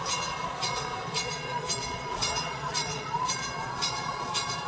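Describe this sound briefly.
Chicago and North Western bi-level passenger train rolling slowly up to and past the listener.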